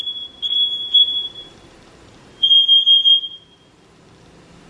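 Smoke alarm beeping in long high-pitched tones, each about a second long, falling silent about four seconds in. The alarm has been going off like this for a couple of days, a malfunction waiting on maintenance.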